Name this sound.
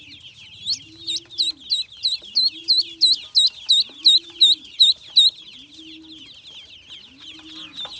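duckling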